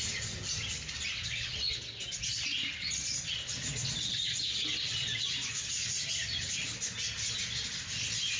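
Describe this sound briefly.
A flock of budgerigars chattering and chirping continuously, a dense, unbroken warbling chatter, with a few handling knocks and rubs against the clay nest pots.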